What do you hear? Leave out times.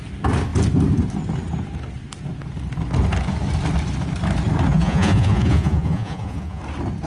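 A 2021 Mercedes Econic refuse truck with a Geesink Norba MF300 body running in the street as it pulls ahead, a steady low rumble. Plastic wheelie bins rattle and knock over it as they are wheeled along the tarmac, with several sharp knocks.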